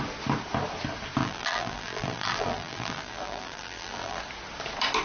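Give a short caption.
Irregular light taps and clicks of a plastic Play-Doh popcorn-machine toy and dough being handled on a tabletop.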